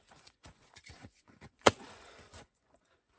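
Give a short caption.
Axe splitting firewood.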